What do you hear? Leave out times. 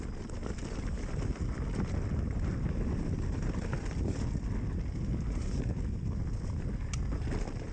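Wind buffeting the microphone of a camera on a mountain bike riding down a dirt trail, with the tyres rolling over dirt and fallen leaves.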